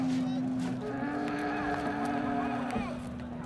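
Bull bellowing in long, steady, drawn-out lows, with a second lowing tone joining about half a second in; a sudden loud noise at the very end.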